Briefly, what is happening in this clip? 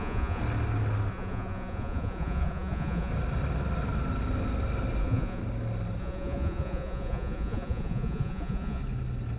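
Twin-turbo 427ci LS V8 in a drag-raced Buick Skylark at full throttle, heard from inside the cabin.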